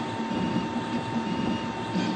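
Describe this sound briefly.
MakerGear M2 FDM 3D printer at work: its stepper motors whir in short, changing tones as the print head and bed move back and forth, over a steady hum.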